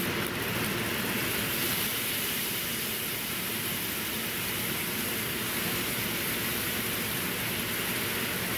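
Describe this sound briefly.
Pork intestines sizzling steadily in a hot frying pan.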